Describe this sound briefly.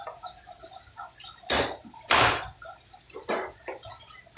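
A cleaver chopping thin branches into kindling on a round wooden chopping block: about eight sharp chops at irregular intervals, with small clatters of sticks between them.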